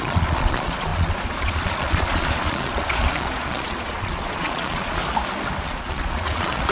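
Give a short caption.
Gentle sea water lapping and washing over shallow shoreline rocks, a steady wash with small splashes, while wind buffets the microphone in irregular low rumbles.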